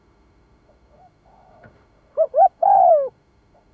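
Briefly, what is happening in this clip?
Spotted dove cooing.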